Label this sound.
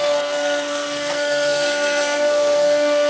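router table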